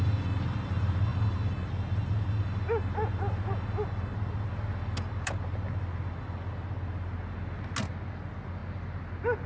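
Car engine idling with a steady low hum, broken by a couple of sharp clicks around the middle and near the end.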